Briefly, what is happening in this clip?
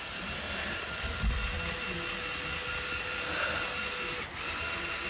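Lego Technic 42100 Liebherr R 9800's electric motor and gearing whirring steadily as the excavator's bucket tilts.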